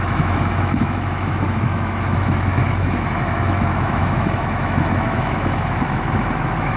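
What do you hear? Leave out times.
Off-road truck engine running steadily under load while the bogged truck is winched out of a stream.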